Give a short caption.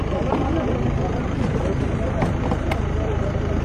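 Ambulance engine idling steadily close by, with scattered crowd voices over it and a few sharp knocks.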